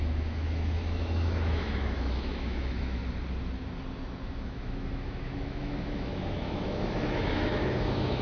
Gongyuan Rd., Zhongzheng Dist., Taipei City - Traffic Sound
In the park entrance, Traffic Sound
Taipei City, Taiwan, August 2016